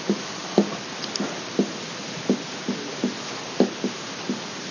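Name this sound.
board writing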